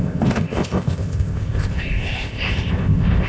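Boat engine running steadily with a low hum, with a few sharp knocks about half a second in.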